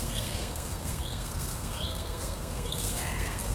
When I travelled to the Scottish Borders to run a workshop in knitting speaker pillows, I wanted to find some local fleece for making the stuffing. The fleece I found was on a nice flock of Jacob sheep, less than 10 miles from where we were staying! It's a lovely bouncy fleece, and the flock owners were really supportive of my project and allowed me to record the sheep so that I can play the sounds of the flock through the stuffing made from their wool. I love to connect places and wool in this way, and to create reminders that wool comes ultimately from the land. In this recording, the shy sheep kept evading me, as I wandered amongst them with 2 sound professional binaural microphones mounted on a twig with some cable-ties. The mics were approx 25cm apart, so not exactly stereo spaced, but hopefully give some impression of the lovely acoustics of this field, flanked on all sides with trees, and filled with ewes and their still-young lambs.